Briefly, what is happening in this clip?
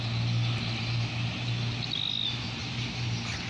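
Outdoor ambience.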